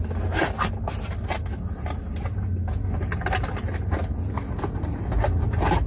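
Cardboard product box being opened by hand: a run of scrapes and rustles of the flaps, with a sharp click a little over half a second in. A steady low hum runs underneath.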